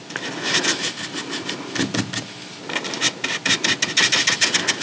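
A flat paintbrush loaded with acrylic paint scratching across textured canvas in short, repeated strokes. There is a brief lull a little before the middle, then quicker strokes, several a second.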